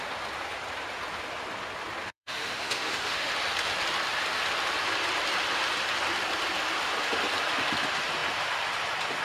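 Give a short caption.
Model train running on the layout's track.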